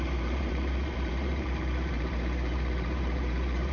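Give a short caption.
Engine of a Ditch Witch HT52132 trencher-backhoe running steadily and loudly at close range.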